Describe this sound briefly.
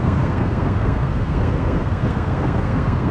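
Wind buffeting the microphone on a moving motorbike, a steady low rumble with the bike's engine and road noise underneath.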